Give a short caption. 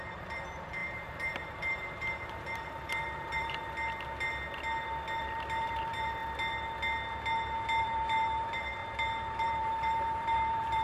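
GE 50-ton diesel-electric switcher locomotive running at low speed, with a steady low engine throb and a high steady whine. It grows louder as the locomotive draws close.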